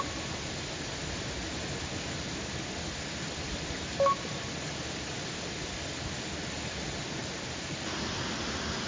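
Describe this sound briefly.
Steady rush of water spilling over a small concrete weir into a creek pool. The rush changes character abruptly a few times.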